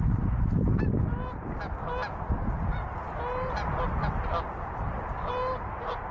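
Canada geese honking, a string of short repeated honks from about a second in until near the end. A loud low rumble fills the first second.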